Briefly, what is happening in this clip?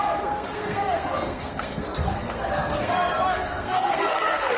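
Basketball bouncing on a gym's wooden court during play, under the crowd and players talking and shouting over one another.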